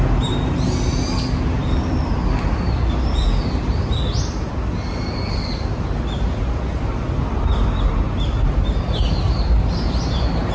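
Small birds calling in the trees: many short, high chirps and whistles, some with quick falling or rising glides, coming more often in the second half, over a low steady background rumble.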